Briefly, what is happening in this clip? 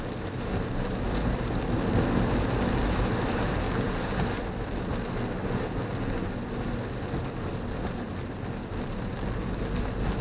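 Steady road noise heard inside a car's cabin on a wet road: tyres hissing through rainwater over a low drone from the engine and drivetrain.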